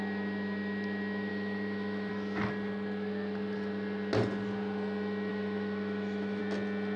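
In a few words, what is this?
welding transformer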